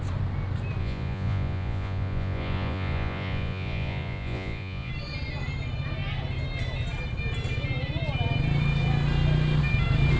Ln., Minzu Rd., Zhongli Dist. - Fruit wholesale business district
Fruit wholesale business district, traffic sound
Taoyuan City, Taiwan, 27 June 2017